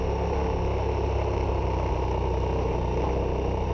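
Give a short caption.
KTM 1190 Adventure's V-twin engine through a Wings aftermarket exhaust, running under steady throttle at road speed, with the revs drifting gently up and down.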